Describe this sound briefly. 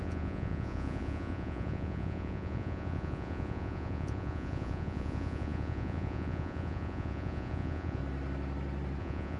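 A vehicle engine running steadily.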